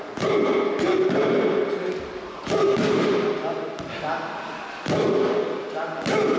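Boxing gloves smacking padded striking sticks in sharp hits a second or two apart, with a voice sounding between the hits.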